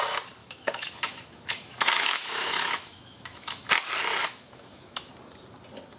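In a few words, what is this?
impact driver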